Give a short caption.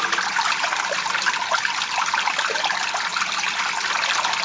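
A thin stream of water pouring onto wet rock, splashing and trickling steadily without a break.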